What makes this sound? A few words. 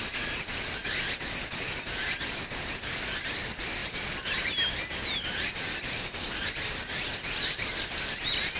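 insects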